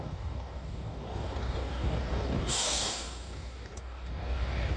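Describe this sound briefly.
International medium-duty truck's diesel engine idling steadily.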